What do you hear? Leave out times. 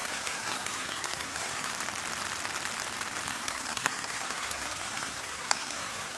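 Steady rain falling through the bush, with scattered sharp ticks of single drops landing close by.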